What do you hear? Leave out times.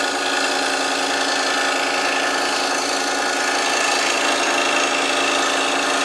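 DeWalt DW788 scroll saw running steadily, its reciprocating blade cutting a piece of wood, with a constant motor hum under the sawing.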